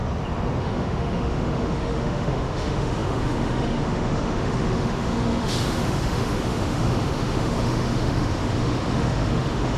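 Taiwan High Speed Rail train running, a loud steady noise that holds even throughout, with one short sharp click about five and a half seconds in.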